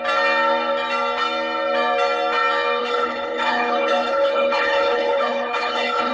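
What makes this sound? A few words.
bell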